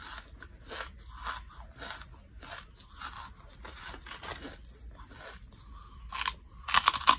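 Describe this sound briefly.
Lump charcoal being bitten and chewed close to the microphone.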